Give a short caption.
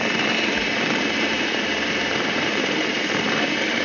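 Electric food processor running steadily, its blade chopping bread into a crumbly mixture.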